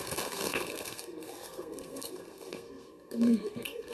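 A Taco Bell paper taco wrapper rustling and crinkling in short, scattered crackles as it is unwrapped.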